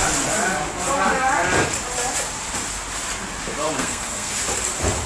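Indistinct chatter of several people talking at once, with a couple of short knocks, one about one and a half seconds in and one near the end.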